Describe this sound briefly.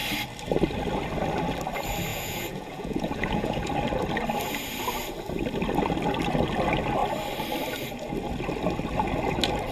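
Scuba diver breathing underwater through a regulator.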